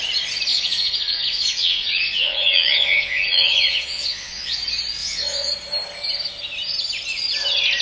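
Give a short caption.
A dense chorus of many small songbirds chirping and trilling together.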